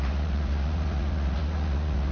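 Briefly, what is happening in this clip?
2003 Mazda6s's 3.0-litre V6 idling steadily through an aftermarket exhaust: shorty header, Y-pipe and mid-pipe with a high-flow metal-core catalytic converter.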